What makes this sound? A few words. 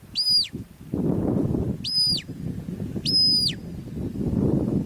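bird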